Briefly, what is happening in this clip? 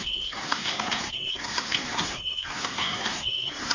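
Open-cam paper cup making machine with an ultrasonic heater running at about 65 cups a minute.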